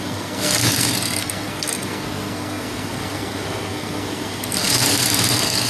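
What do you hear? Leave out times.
Industrial lockstitch sewing machine stitching a seam in two runs.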